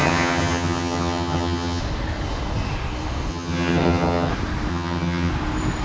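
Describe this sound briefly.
City street traffic heard from a moving ride, with a constant low wind rumble on the microphone.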